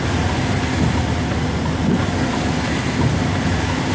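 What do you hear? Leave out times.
Slow truck traffic on a wet, hail-covered road.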